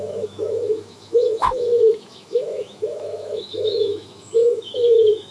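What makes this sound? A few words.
bird seed, dove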